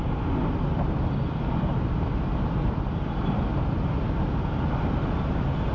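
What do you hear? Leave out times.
Helicopter in flight: the steady, loud drone of its engine and rotor, unbroken throughout.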